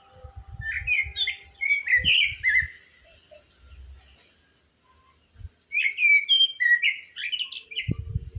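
A thrush singing two phrases of clear whistled notes, each ending in high twittering. The first comes about half a second in and the second about five and a half seconds in. Low rumbling on the microphone near the end.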